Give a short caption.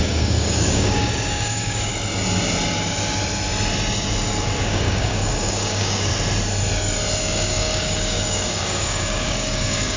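HK 450 T-Rex clone electric RC helicopter in flight: a loud, steady high-pitched whine from the motor, gears and spinning rotor.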